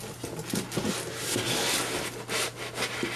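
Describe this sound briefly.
Comic books being slid back into a cardboard comic box, with small knocks and rustles of cardboard and paper.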